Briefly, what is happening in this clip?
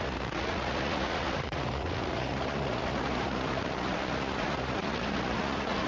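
IMCA dirt modified race car's V8 engine, heard from inside the car, running hard under racing load. Its pitch rises and falls several times as the car accelerates and lifts through laps of a dirt oval.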